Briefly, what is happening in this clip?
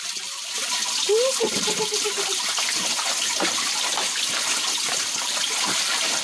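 Clothes being hand-washed in a plastic basin.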